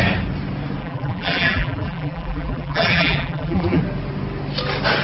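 A person breathing in short, sharp gasps, four or so about a second and a half apart, over a faint steady hum.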